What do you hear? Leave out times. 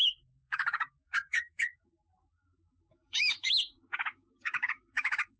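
Female greater green leafbird (cucak hijau) calling, played as a bird-trapping lure: clusters of short, clear chirps repeated quickly.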